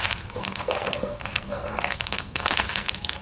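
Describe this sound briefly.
A macaque crinkling a foil instant-noodle packet and crunching the dry noodles from it.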